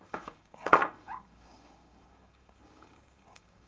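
Knife and lamb chops knocking on a wooden cutting board as the chops are cut apart and handled: a few sharp knocks in the first second and a half, the loudest about a second in.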